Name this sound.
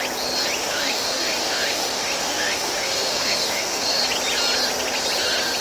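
insects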